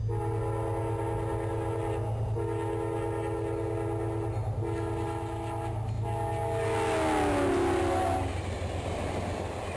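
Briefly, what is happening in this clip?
An Amtrak passenger locomotive's horn sounds several chord blasts, and the long last blast drops in pitch as the locomotive passes. The rumble and clatter of the passenger cars rolling by follows.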